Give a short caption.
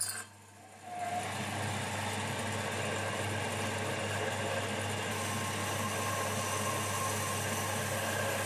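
Homemade metal lathe running under its electric motor with a steady hum while the cutter takes a test pass along a steel bar, checking that the headstock is now aligned with the ways.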